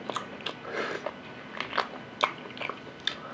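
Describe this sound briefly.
Close-miked chewing and biting of beef ribs eaten by hand, a string of irregular sharp mouth clicks and smacks with no steady rhythm.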